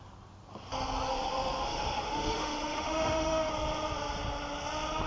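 RC hovercraft-plane's electric motors and propellers (hover fan motor and rear thrust motor) running, a steady whine of several tones that starts suddenly about a second in, with wind noise on the microphone.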